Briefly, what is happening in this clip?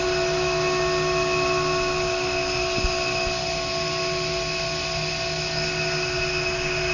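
CNC router spindle running with a steady whine of several pitches while its facing cutter takes a light pass along an aluminium rail channel.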